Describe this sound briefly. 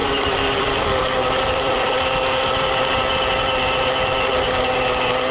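Small motorbike engine running steadily at cruising speed.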